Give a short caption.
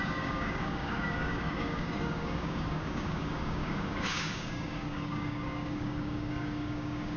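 City bus driving, heard from inside the cabin: a steady engine and road rumble.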